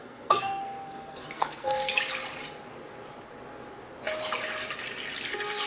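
Water poured from a mug into a stainless-steel pot, splashing onto the metal in two pours with a short pause between them.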